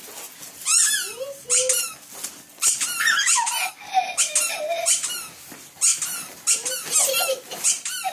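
A dog whining and squealing with excitement: repeated high-pitched squeals that drop in pitch, with longer, lower whines between them.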